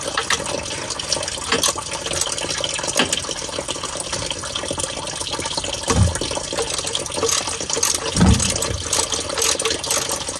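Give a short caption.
Engine oil pouring in a steady stream from a Ford F-150's oil pan drain hole into a drain pan. Scattered light clicks and knocks come through it.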